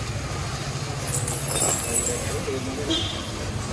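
A motor scooter engine running steadily, with light metallic clinks from an elephant's leg chains as it walks.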